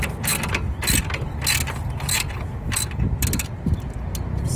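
Hand ratchet wrench clicking as a bolt is run in, the handle swung back and forth about twice a second, with shorter, quicker strokes near the end.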